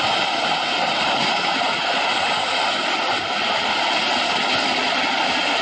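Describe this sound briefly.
Engine of a two-deck Amazon passenger riverboat droning steadily as it passes close, mixed with the rush of its bow wave.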